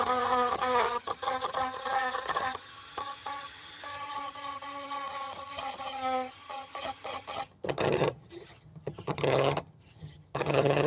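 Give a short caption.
Electric drill running with a long masonry bit against the brick wall.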